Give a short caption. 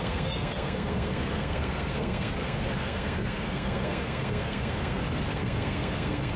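Steady low rumble of a moving vehicle, even and unbroken.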